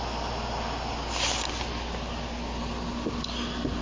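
A steady low mechanical hum with a faint constant tone in it, broken by a short hiss about one and a half seconds in and two sharp clicks near the end.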